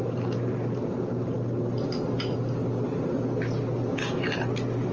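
A metal serving spoon scooping soft whipped-cream trifle out of a glass bowl: soft squishes with a few light clicks of spoon against glass, over a steady low hum.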